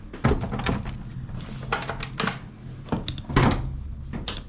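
A bathroom door being opened by its knob and handled: a series of sharp clicks and knocks from the latch and door, the loudest about three and a half seconds in.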